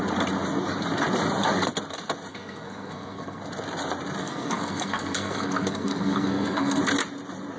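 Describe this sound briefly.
Jeep engine running steadily at low speed while crawling a wooded dirt trail, with scattered sharp cracks and scrapes of brush and twigs against the vehicle and under the tyres.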